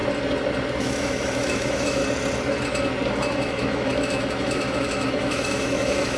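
Electric drill motor running steadily while boring 7/16-inch holes into poplar blocks.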